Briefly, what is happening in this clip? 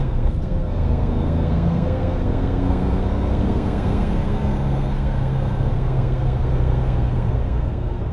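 1970 Porsche 911T's air-cooled flat-six engine pulling under acceleration.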